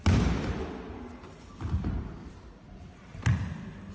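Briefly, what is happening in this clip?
Bodies thrown down onto padded mats.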